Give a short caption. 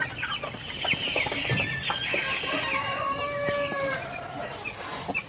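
Chickens clucking softly.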